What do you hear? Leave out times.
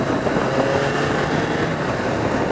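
1987 Suzuki GSX-R750's oil-cooled inline-four engine running at a steady cruising speed, its note only easing slightly, recorded onboard over a constant rush of wind and road noise.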